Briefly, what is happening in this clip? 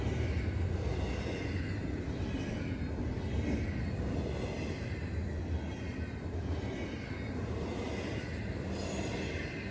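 Double-stack container train's well cars rolling past: a steady rumble of steel wheels on rail.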